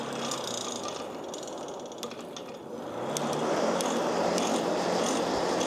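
Hand-cranked forge blower being turned, its gears whirring as it forces air into the burning wood-scrap fire. It gets louder and faster about two and a half seconds in, then stops abruptly near the end.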